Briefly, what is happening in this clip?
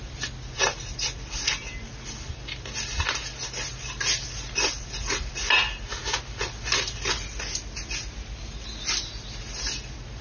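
Irregular scraping and rubbing of hands working soil and handling bricks.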